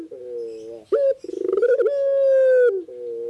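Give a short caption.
A caged puter pelung, a ringneck dove bred for a long, powerful coo, cooing loudly over and over.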